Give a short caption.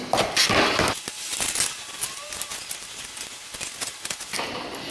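Light knocks, scrapes and clicks as rigid cement-coated styrofoam rock pieces are picked up and handled.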